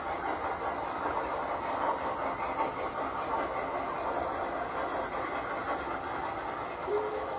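Tinplate model trains running on metal track: a steady whirring clatter of their electric motors and metal wheels, with a short low tone near the end.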